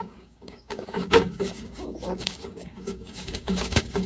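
Hard plastic parts of a bulk candy machine's brush-wheel dispensing mechanism being handled and fitted into place: a run of irregular clicks and knocks starting about a second in.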